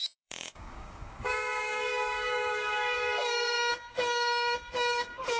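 Car horn honking: one long blast of about two seconds, then a run of shorter honks coming closer together, the last ones dipping in pitch as they cut off.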